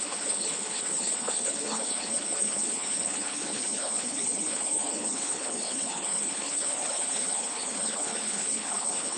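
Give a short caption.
Steady high-pitched drone of insects such as crickets or cicadas, with faint wavering calls underneath from small animals.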